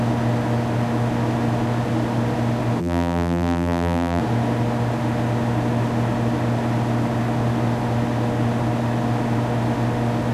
Household Air Conditioner Window Mounted 02
Household Air Conditioner Window Mounted
Conditioner, Household, Mounted, Window